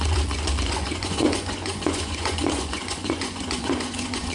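Sewing machine running for free-motion embroidery, the needle stitching through a hooped towel: a steady low motor hum with a light click repeating evenly, a little under twice a second.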